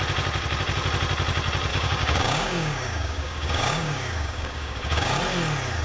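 2019 Kawasaki Ninja 400's 399 cc parallel-twin engine idling just after a warm start, then blipped three times, each rev rising and falling about a second and a half apart. Nothing real loud; it sounds about like a sewing machine.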